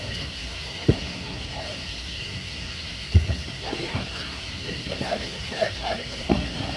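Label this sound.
sparkler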